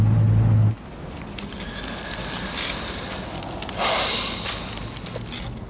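A steady low hum cuts off abruptly about half a second in. Then a thin gold neck chain jingles and clinks softly as it is handled, with a brief rustle about four seconds in.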